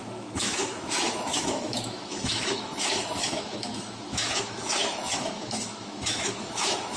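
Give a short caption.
Automatic double-end wire crimping and shrink-tube inserting machine running.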